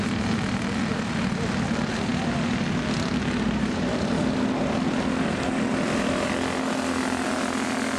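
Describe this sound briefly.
Several dirt-track racing go-kart engines running together as the karts race around the track, a steady drone.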